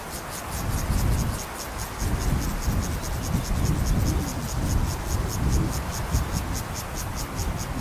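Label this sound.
insect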